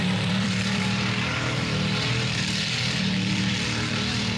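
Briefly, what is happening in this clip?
Pickup truck's engine held at high revs as the truck churns through a mud-bog pit, running steadily with only brief small dips, over a hiss of spinning tires and flung dirt.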